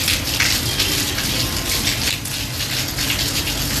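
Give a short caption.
Steady rain falling, with many separate drop hits heard through it.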